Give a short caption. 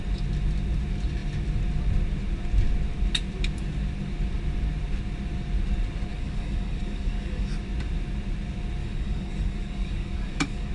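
Airbus A320 cabin noise while taxiing after landing: a steady low rumble from the idling engines and the wheels rolling, with a faint steady whine and a few light clicks and rattles from the cabin.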